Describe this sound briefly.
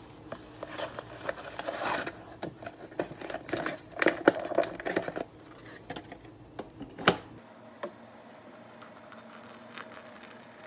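A paper cocoa-mix packet rustles as powder is shaken into a glass.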